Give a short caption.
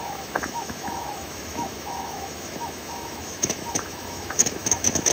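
Steady high-pitched insect chorus.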